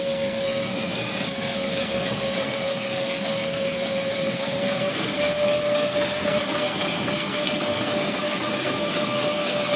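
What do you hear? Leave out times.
Dental bib and napkin making machine running.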